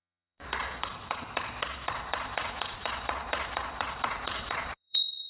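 A run of sharp, evenly spaced clicks, about four a second for some four seconds, then a single bright ding that rings out and fades.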